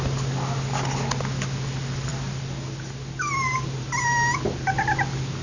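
English Bulldog puppy whining: two drawn-out high whines, the first falling in pitch, about three and a half seconds in, then a few short broken whimpers.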